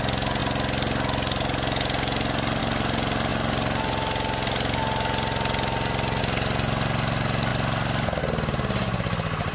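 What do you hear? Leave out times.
Ford LGT 145 garden tractor's engine running steadily as the loader bucket is worked into the plow's mounting lip.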